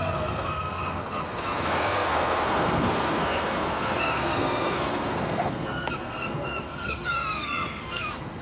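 Steady rush of wind and surf on the microphone, loudest in the first half. About six seconds in comes a quick string of short, repeated bird calls, with a few more near the end.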